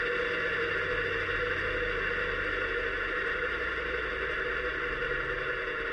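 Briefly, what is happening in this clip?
Fairchild J44 turbojet engine running, a muffled whine with gear and shaft hum carried through the engine's mounting frame. The sound slowly fades, its pitch easing down slightly over the stretch.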